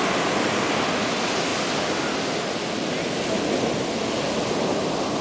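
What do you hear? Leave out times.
Strong ocean surf breaking and washing up onto a sandy beach: a steady, even rushing of waves and foam with no pauses.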